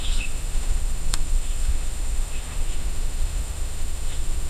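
Outdoor rural ambience: short bird chirps now and then over a steady high-pitched insect drone, with a low rumble underneath and one sharp click a little over a second in.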